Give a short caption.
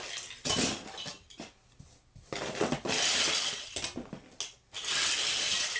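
Hard plastic toy building blocks and small toys clattering and knocking together as they are gathered up by hand and tipped into a container, in about four spells of rattling after a quiet start.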